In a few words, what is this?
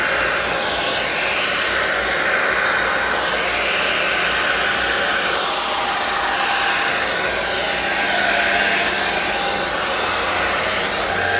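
hair dryer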